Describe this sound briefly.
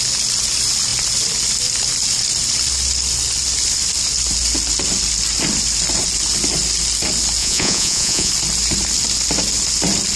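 Steady rushing hiss of running water.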